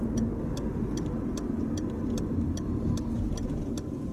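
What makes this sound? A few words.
car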